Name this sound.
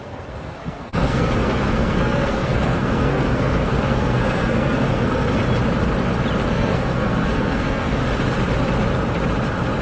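car interior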